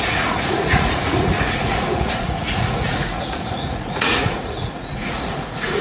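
Milk squirting in spurts into a steel bucket as a cow is milked by hand, a short stroke with each pull of the teat, repeating unevenly. A sharp knock about halfway through is the loudest sound.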